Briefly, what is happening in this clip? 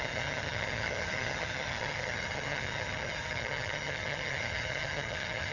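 Aurizon freight train passing.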